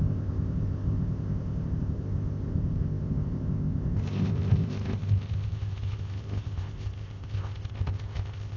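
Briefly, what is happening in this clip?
Steady road and engine rumble heard inside a moving car's cabin on a wet road.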